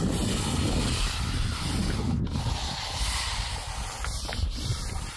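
Steel hand trowel scraping and rubbing across a wet cement roof layer as it is spread and smoothed, in short stretches, with wind rumbling on the microphone at first.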